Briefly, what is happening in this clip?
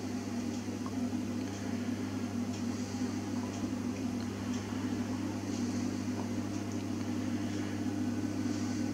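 Steady low electrical hum of a ferroresonant transformer fed from a Variac, running under load with a fainter buzz above the main hum tone.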